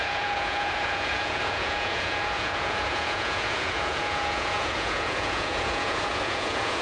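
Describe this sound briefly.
Boeing 777-300ER's GE90-115B turbofan engines spooling up for takeoff.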